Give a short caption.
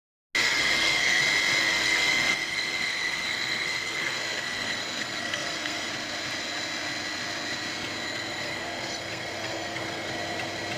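Homemade belt-driven generator rig running steadily: a continuous mechanical hum with a high steady whine.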